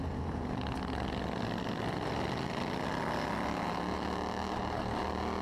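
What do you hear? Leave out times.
Racing ride-on lawn mower's engine heard close up from on board, running hard, its pitch rising and falling several times as it speeds up and eases off.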